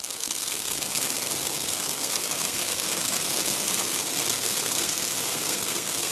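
Vanitha duck-shaped ground fountain firework burning: a steady, loud rushing hiss of the spark spray with fast crackling mixed in from its crackling stars.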